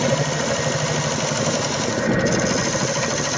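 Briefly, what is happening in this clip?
Wood lathe spinning a large maple bowl while a bowl gouge cuts into the wood: a steady motor whine under the continuous hiss and rasp of the cut.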